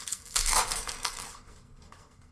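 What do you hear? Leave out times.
Hockey trading cards being handled and sorted by hand: a few light clicks.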